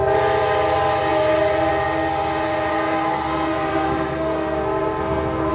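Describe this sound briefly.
Bilevel commuter coaches rolling past with a low, steady rumble of wheels on rail.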